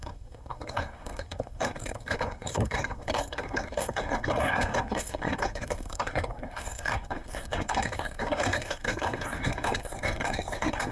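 Ratcheting wrench clicking in quick runs of strokes as the nuts on the bolts clamping an RV bumper receiver bracket are tightened, with occasional metal clinks against the bracket.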